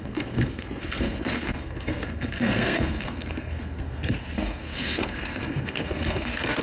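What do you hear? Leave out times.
Cardboard mailing box being torn open by hand: irregular rips and crinkling of cardboard flaps.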